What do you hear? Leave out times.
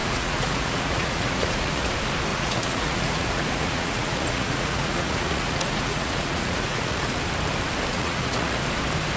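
Steady, continuous recorded rainfall.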